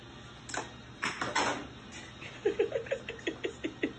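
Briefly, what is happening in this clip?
Small wooden toy blocks knocking and clattering: a few single sharp knocks.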